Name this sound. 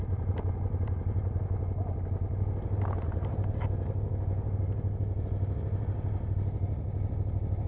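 motorcycle engine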